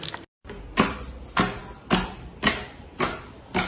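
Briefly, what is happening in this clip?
Hands squeezing and kneading wet red slime in a bowl, a dense stream of squelching and crackling.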